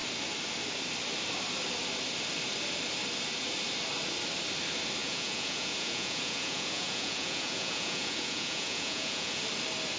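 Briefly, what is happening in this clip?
Steady loud whir of workshop machinery at a laser-welding bench.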